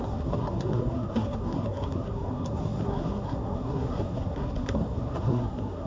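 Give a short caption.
Vehicle driving, heard from inside the cab: a steady engine and road rumble with light rattles and clicks.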